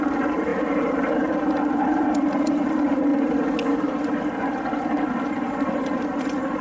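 Steam locomotive LMS Royal Scot 46115 "Scots Guardsman" working hard in the distance, heard as a steady drone.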